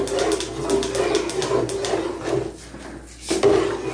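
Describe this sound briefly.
Continuous rubbing and rasping as a cardboard carton of sweetened condensed milk is squeezed and emptied into an aluminium pot.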